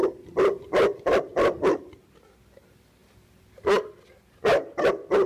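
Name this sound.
dog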